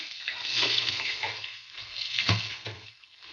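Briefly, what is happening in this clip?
Chopped onion and garlic sizzling in hot oil in a pan while a metal spoon stirs them. The crackling sizzle swells and falls several times.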